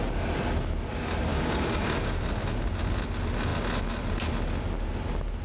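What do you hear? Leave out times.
A ship's engines give a steady low hum under wind and sea noise.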